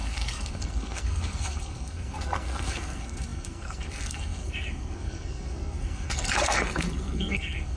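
Live fish thrashing in a plastic basin of water, splashing and sloshing on and off, with one louder splash about six and a half seconds in.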